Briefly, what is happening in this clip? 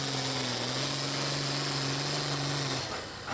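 Hot stock pulling tractor's turbocharged diesel engine running hard under load during a pull.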